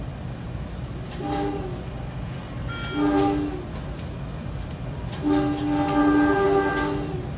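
Commuter train's multi-note horn sounding two short blasts and then one long blast of about two seconds, warning a grade crossing ahead, over the steady low rumble of the train running on the rails, heard from inside the leading cab.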